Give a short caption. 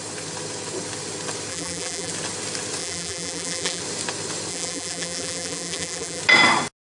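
Omelette frying with a faint steady sizzle in a frying pan.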